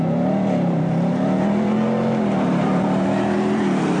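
Pickup truck engines at full throttle in a dirt drag race, from a GMC pickup and a Ford F-150 accelerating side by side. The engine note climbs, then drops at a gear change near the end.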